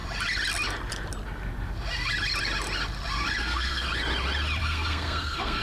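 Spinning reel being cranked with a rattling, zipper-like whir while a hooked speckled trout is reeled in. A low hum comes in briefly past the middle.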